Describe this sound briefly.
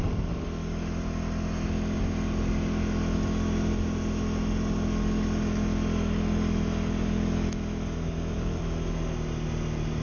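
CFMoto CF550 ATV's single-cylinder engine running steadily under way, heard from the rider's seat, with a few brief dips in the engine note as the throttle eases.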